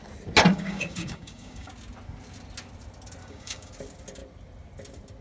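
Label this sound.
car hood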